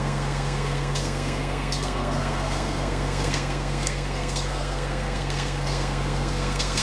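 Steady hum of operating-theatre equipment, with a few light clicks scattered through it.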